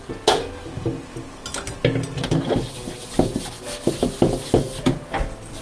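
Metal ladle scraping and knocking against a wok as noodles are stir-fried, an irregular run of scrapes and clanks with the sharpest about half a second in.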